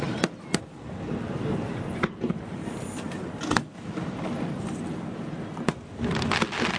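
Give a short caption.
Aerial firework shells bursting in the sky.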